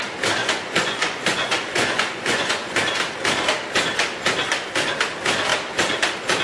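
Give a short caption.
Saurer power loom weaving: a fast, steady clatter of evenly repeated strikes.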